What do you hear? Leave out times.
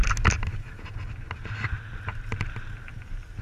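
Mountain bike ridden fast down rough, rocky singletrack: tyres running over dirt and stones with frequent sharp knocks and rattles from the bike over the bumps, under a constant rumble of wind on the camera microphone.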